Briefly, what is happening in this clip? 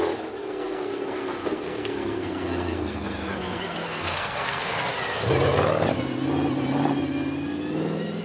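Cross-country racing car's engine revving hard, its pitch climbing through the gears again and again, with the sound cutting abruptly several times between passes.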